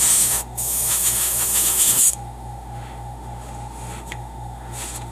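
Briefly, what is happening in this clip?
Airbrush spraying paint at about 10 to 15 psi.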